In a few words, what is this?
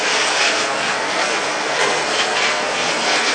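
ambient noise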